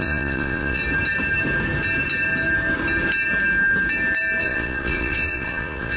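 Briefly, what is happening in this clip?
Disneyland Railroad's C.K. Holliday #1, a narrow-gauge steam locomotive, rumbles slowly into a station pulling passenger cars.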